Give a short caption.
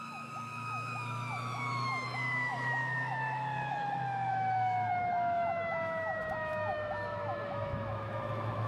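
Fire trucks going by with sirens sounding: one siren wails, its pitch rising and falling.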